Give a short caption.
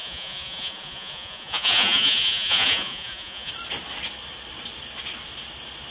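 Amtrak P42DC diesel locomotive's V16 engine idling steadily, with a light ticking, during coupling to the train.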